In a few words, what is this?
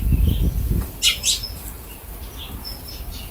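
sparrow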